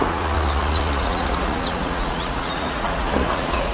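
Small songbirds chirping and twittering in quick high notes, with one longer held note near the end, over a steady background rush.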